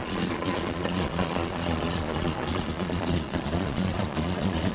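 LS V8 in a Toyota AE86 Corolla idling loudly just after being started, a dense, rapidly pulsing exhaust rumble.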